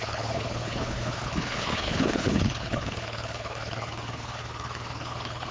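Wind buffeting the microphone in low gusts, strongest about two and a half seconds in and then easing, over a steady low hum from a distant engine.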